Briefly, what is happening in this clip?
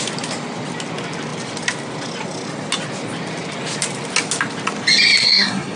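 Scattered light clicks and taps as a pencil and tape measure are handled against a wooden tree stump, over a faint background hum.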